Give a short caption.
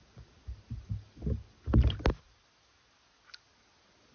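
Handling noise close to the microphone as a float fishing rod is lifted: a few soft low knocks.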